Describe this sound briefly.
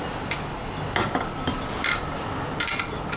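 Sharp metallic clicks and clinks of an Allen key and aluminium extrusion frame parts knocking together as a 3D printer frame is put together.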